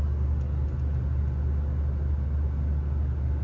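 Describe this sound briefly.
Inside a moving V/Line VLocity diesel railcar: a steady low drone from the diesel engine and running gear.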